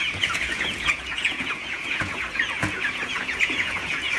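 A large flock of 19-day-old broiler chickens peeping without pause, hundreds of short high calls overlapping into one dense chorus, with a couple of brief knocks.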